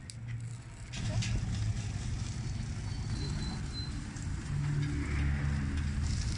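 A motor vehicle's engine running close by, a low rumble that grows louder about a second in and again past the middle, with a few sharp clicks near the start.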